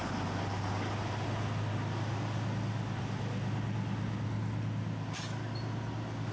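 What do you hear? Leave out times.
Andrew Barclay 0-4-0 diesel shunter No.235's engine running under load while shunting two goods wagons, its note rising and falling.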